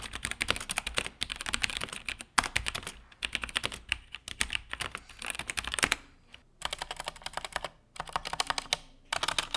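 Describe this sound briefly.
XPG Summoner mechanical keyboard with Cherry MX Red linear switches being typed on fast and steadily, a dense clatter of keystrokes broken by a few short pauses. The switches are mounted on an aluminium top plate in a floating design, which the owner says gives a metallic ping from the switch springs, and it has plain, unlubricated Cherry-style stabilizers that he says can be heard in this test.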